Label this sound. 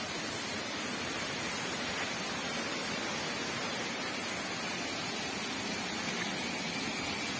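waterfall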